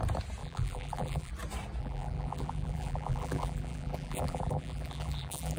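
Footsteps crossing a wooden deck and stepping down onto gravel, a run of uneven thumps and scuffs, with handling noise from the phone.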